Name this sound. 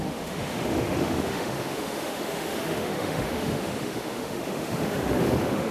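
ocean surf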